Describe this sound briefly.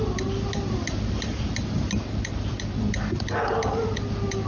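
Verge escapement of a brass clock movement ticking.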